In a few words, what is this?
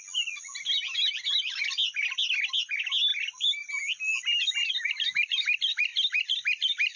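songbird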